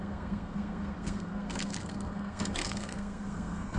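Keys on a lanyard rattling and clicking as the ignition key is worked in a Scania truck's dash, with a few short clicks over a steady low hum.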